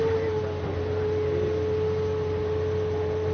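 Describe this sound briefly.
Amphibious excavator running as it crawls through the mud.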